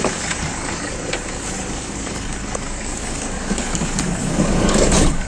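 Steady low rumble of a car and street traffic, with handling knocks and a loud rustle near the end as someone climbs into the car.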